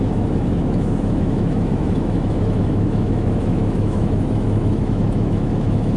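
Boat engine running with a steady low drone, unchanging throughout.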